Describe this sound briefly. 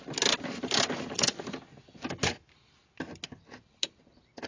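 Hand tools on the nut of a rear shock absorber mount. A socket wrench turns in bursts of rapid metallic clicking and scraping, with a few sharp metal clanks of the tools.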